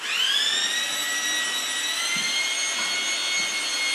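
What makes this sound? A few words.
power tool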